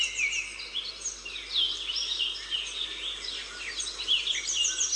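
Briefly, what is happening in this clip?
Birds chirping and singing in many quick, overlapping high calls and trills.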